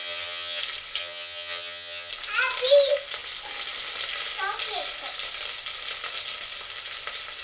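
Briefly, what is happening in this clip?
Sliced onions sizzling in hot oil with cumin and mustard seeds in a stainless steel pot as they are stirred.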